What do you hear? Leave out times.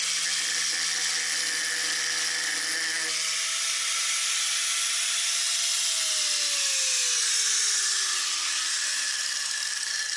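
Electric angle grinder running with its disc pressed against a hard Mejiro nagura stone to cut grooves.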